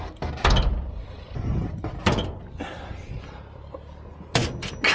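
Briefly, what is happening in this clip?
Irregular knocks, clicks and clatter of solar panels, mounting rails and clamps being handled on a corrugated metal roof.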